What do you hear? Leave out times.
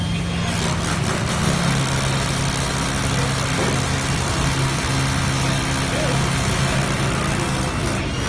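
Hammer drill boring overhead into the concrete-topped metal deck.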